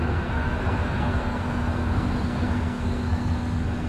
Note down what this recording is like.
An der U- Bahnhaltestelle Essen Rathaus. Einfahrt und Abfahrt eines Zuges. Projekt - Stadtklang//: Hörorte - topographic field recordings and social ambiences